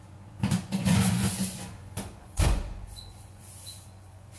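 A baking tray slid into a wall oven with a rattling scrape, then the oven door shut with a sharp thump about two and a half seconds in. Two short beeps follow as the oven is set.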